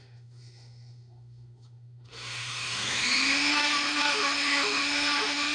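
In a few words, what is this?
rotary tool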